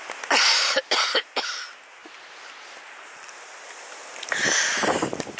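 A person coughing: three short coughs about half a second in, then a longer stretch of loud noisy sound near the end.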